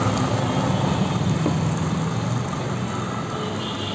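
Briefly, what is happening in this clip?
Chopped onion, garlic and capsicum stir-frying in a nonstick pan, pushed about with a wooden spatula, over a steady low rumble.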